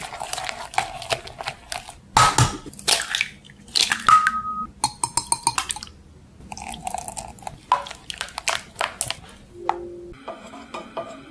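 Kitchen prep sounds: a hand whisk working a creamy mixture in a glass bowl, then eggs knocked and cracked into a ceramic bowl, heard as a run of sharp taps and clicks.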